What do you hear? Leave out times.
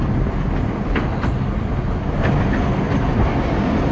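Liliputbahn narrow-gauge park train running steadily, heard from an open passenger car: wheels rolling on the rails with faint scattered clicks.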